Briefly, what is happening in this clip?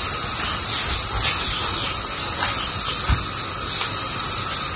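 Insects shrilling steadily: a fast, high pulsing chirp over a constant high whine.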